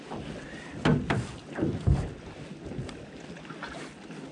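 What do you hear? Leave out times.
Several sharp knocks and thumps on a small fishing boat over a low steady background.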